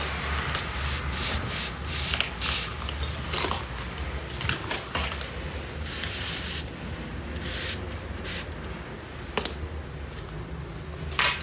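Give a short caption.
Homemade graffiti mop rubbing and dabbing across paper wallpaper: irregular scratchy strokes and small clicks.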